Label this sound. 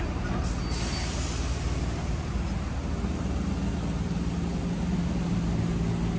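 truck engine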